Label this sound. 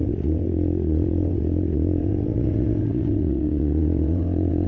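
ATV engine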